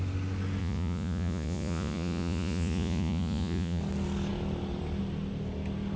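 A motor vehicle's engine running close by with a steady low drone, its road noise swelling through the middle and easing near the end.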